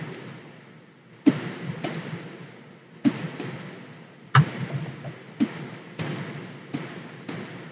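A computer mouse clicking: about ten faint, sharp clicks at uneven intervals, pressed and released as lines are drawn in a painting program.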